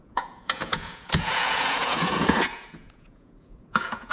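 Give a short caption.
Metal light fixtures being dismantled with tools.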